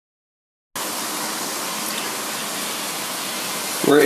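Silence for about a second, then a steady, even hiss of background noise with no distinct event in it.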